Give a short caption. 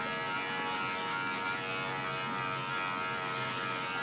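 Electric hair clippers buzzing steadily while trimming a small dog's fur.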